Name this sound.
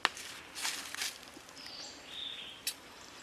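forest ambience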